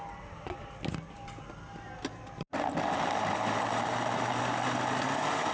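Electric juicer-blender running, pureeing mango pieces in its glass jug into pulp. Its loud, steady motor noise starts abruptly about two and a half seconds in, after a few light knocks.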